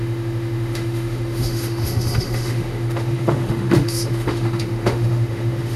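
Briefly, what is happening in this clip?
Steady low electrical hum with a fainter high tone above it, over which a computer mouse clicks now and then.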